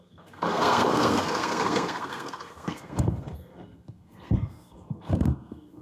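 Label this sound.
RC car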